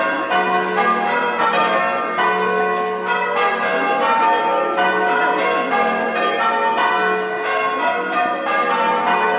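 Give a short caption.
Peal of church tower bells being rung in changes: a steady, unbroken stream of overlapping bell strokes at a fairly even pace.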